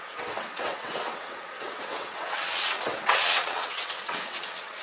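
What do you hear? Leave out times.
Cardboard carton being worked up and off a PC case: the carton scrapes and rustles against the white styrofoam end caps and the plastic wrap. It is a run of short rustles and scrapes.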